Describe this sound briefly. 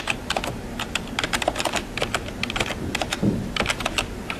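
Typing on a computer keyboard.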